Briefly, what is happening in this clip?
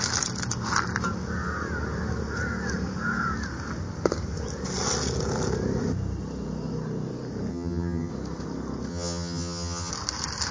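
Water poured from a steel pot into an aluminium pressure cooker.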